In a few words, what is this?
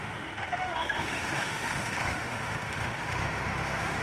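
backhoe loader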